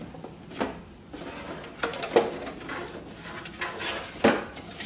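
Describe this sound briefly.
Plastic casing of an HP F2410 all-in-one printer being handled during disassembly: irregular clicks, knocks and rattles as it is lifted, turned and worked at by hand.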